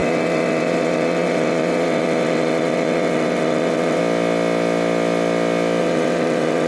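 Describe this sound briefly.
A motor-driven machine starts abruptly and runs at a steady, unchanging hum with several pitches.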